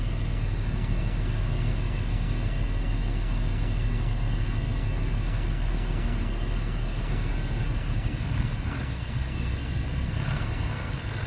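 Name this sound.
truck engine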